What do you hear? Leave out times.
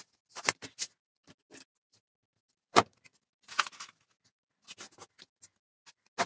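A sheet of coloured paper rustling and crinkling as it is folded and creased by hand on a tabletop.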